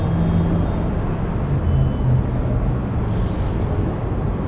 وادي قدوم 77 - Damascus Gate\Musrara
Walking from Damascus Gate to Musrara